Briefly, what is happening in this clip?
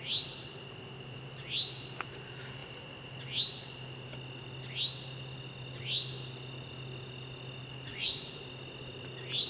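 Evening insects trilling in a steady, unbroken high drone.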